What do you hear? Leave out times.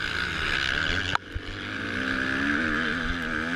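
Kawasaki motocross bike's engine running hard under race load, its pitch rising and falling over and over as the throttle is opened and shut through the turns and straights, heard close from a camera on the bike.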